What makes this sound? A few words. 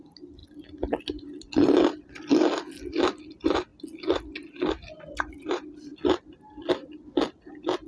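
chewing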